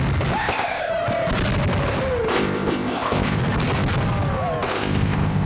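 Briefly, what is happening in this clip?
Fireworks display: a dense, continuous barrage of bangs and crackling shell bursts.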